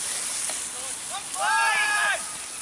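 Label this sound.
crowd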